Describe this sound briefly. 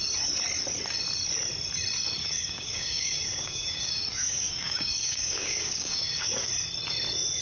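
Chorus of crickets and other night insects: a steady, high shrill with an even pulsing beat, and faint rustles and knocks at times.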